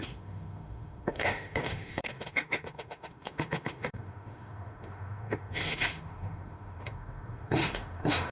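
Kitchen food-preparation handling: irregular sharp clicks and knocks of utensils and vegetables, with a quick run of taps in the middle and the loudest knocks near the start and near the end.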